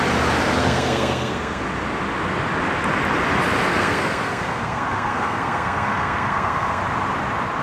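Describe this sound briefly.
Steady road traffic: cars driving past on a busy road, the noise swelling a little now and then as vehicles go by.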